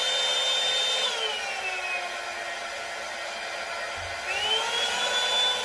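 Revlon One-Step Hair Dryer & Styler's fan motor running with a whine, switched to a lower speed about a second in so the whine drops in pitch, then switched back up near the end so it rises to full speed again.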